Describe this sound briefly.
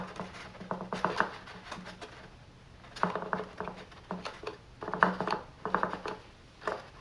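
Heavy 100-pound cardstock being handled, bent and pressed together on a wooden table.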